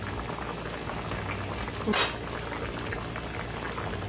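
Chicken mechado stew simmering in an aluminium pan on a gas stove: steady bubbling of the tomato sauce, with one brief knock about two seconds in.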